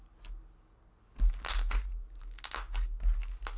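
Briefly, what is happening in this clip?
Thick white slime being pressed, stretched and pulled apart by hand, giving sticky clicks and pops.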